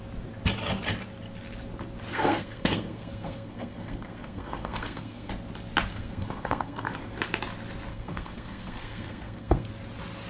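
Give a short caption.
Fingers picking and scratching at the sealed edge of a cardboard trading-card box, making scattered scrapes, rustles and small clicks over a steady low electrical hum.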